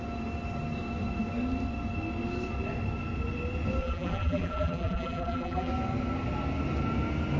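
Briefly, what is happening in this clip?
Busan Metro 1000-series electric multiple unit pulling away, heard from inside the car. The whine of its IGBT VVVF inverter and traction motors rises steadily in pitch as the train accelerates.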